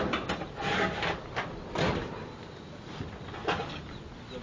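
Ribbed steel wall panel being worked into place by hand: metal scraping and rattling with a few sharp knocks, the loudest about two seconds in.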